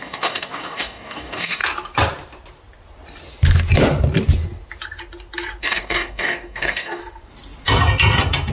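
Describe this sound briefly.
A brass-unioned circulating pump and its metal fittings being handled, giving irregular metal clinks, knocks and rattles, with a few louder knocks.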